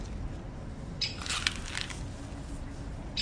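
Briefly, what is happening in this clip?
Bean plants rustling and short sharp snips as green bean pods are cut with scissors.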